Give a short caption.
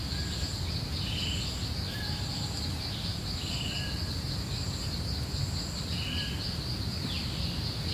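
Forest ambience.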